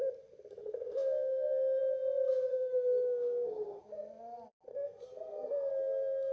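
Collared dove cooing: two long, drawn-out coos, each held for about two and a half seconds and falling slightly in pitch, each led in by a short wavering note.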